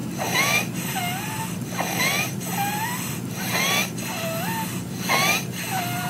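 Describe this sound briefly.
A sleeping toddler's stridor from croup.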